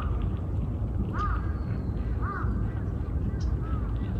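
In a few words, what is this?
crow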